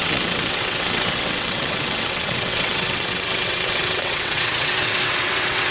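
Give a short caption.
Wheel loader's engine running steadily as it pushes snow with a front plow blade.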